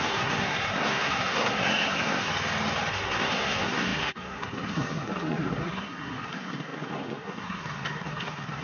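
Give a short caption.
Engines of rail-mounted tie-gang track machines running as the machines travel along the rails.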